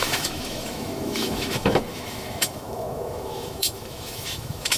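A few light handling sounds: a soft knock about one and a half seconds in, then three sharp clicks about a second apart, over a quiet background.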